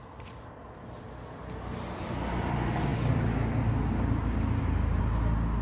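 A motor vehicle running close by, with a low engine rumble and road noise that grow louder about one and a half seconds in and stay loud.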